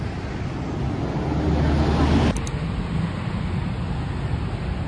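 Street traffic: a city bus passing close, its engine and road noise swelling for about two seconds. The noise then cuts off abruptly into steadier traffic.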